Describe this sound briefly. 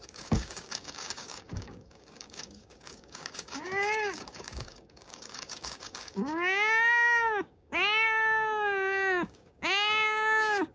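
Cat meowing over and over.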